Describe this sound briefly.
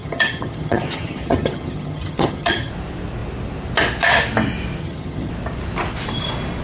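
Steel spindle parts and hand tools clinking and knocking against a steel workbench and vise as they are handled: a string of separate clanks.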